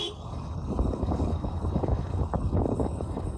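Car driving on a narrow hill road, heard from inside: a steady low engine and tyre rumble with frequent small knocks and rattles from the uneven block-paved surface.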